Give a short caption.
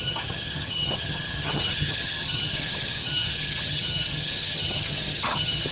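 Outdoor ambience.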